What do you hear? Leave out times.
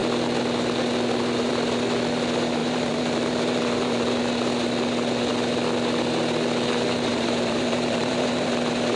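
Stolp Acroduster SA-750 biplane's piston engine and propeller running steadily in flight, heard from the cockpit, with one unchanging pitch throughout.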